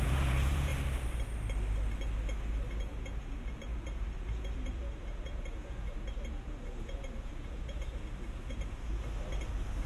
Causeway Bay traffic 2022-05-03 21.17.14 T011 In1
Standing between Sogo and 美珍香 in Causeway Bay, Hong Kong. Recorded with Sennheiser AMBEO Smart Headset.
Hong-Kong, Binaural, field-recording